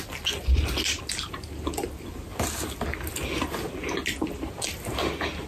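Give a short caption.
A person biting and chewing chicken wings close to the microphone: quiet, irregular little clicks of bites and chewing mouth sounds throughout.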